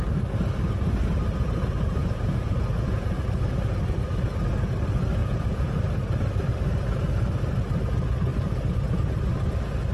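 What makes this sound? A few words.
motorcycle engine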